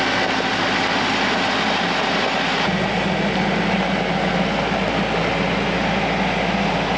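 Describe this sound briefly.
TYM tractor's diesel engine running steadily.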